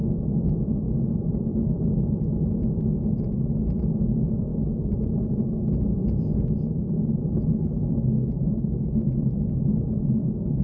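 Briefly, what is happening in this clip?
Motorcycle engine running at a steady cruising speed, mixed with wind rumble on the microphone.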